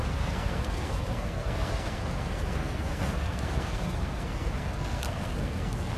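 Wind blowing over the microphone and choppy sea water, a steady rushing noise with a low rumble.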